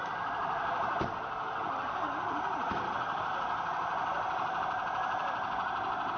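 Police armoured van's siren wailing steadily while the van drives past. There is a sharp knock about a second in, and shouting voices.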